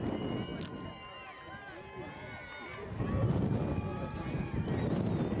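Overlapping shouting voices of players and spectators on a football field, with one sharp clap about half a second in. A louder low noise joins the voices from a little past halfway.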